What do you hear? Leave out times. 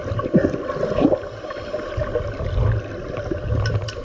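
Muffled underwater noise recorded through a submerged camera's housing.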